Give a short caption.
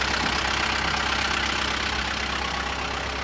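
Kubota M7060D tractor's four-cylinder diesel engine idling steadily.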